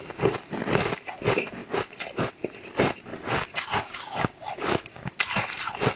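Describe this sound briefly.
Crunching and chewing of a chunk of ice, close to a clip-on microphone: dense, irregular cracks and crunches.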